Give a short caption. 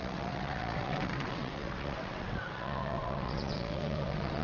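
Onboard sound of a rental go-kart driven at speed: a loud, steady rumble with a whine that rises and falls as it speeds up on the straights and slows for the corners. Short higher squeals come and go, likely the tyres sliding through the turns.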